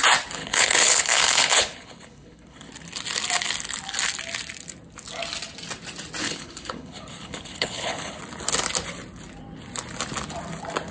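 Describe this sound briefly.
Bubble-wrap mailer and plastic wrapping crinkling and rustling as hands open the package and pull the binder out.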